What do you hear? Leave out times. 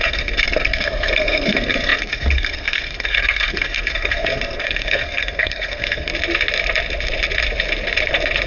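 Underwater ambience heard through a camera housing: a steady, dense crackle of tiny clicks, with a few low thumps.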